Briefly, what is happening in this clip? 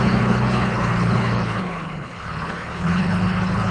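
Diesel engine of a yellow loader tractor working dirt, running loud and steady.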